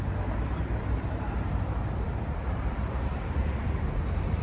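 Steady city street traffic: the low rumble of passing cars' engines and tyres.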